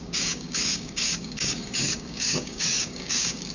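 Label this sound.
spray can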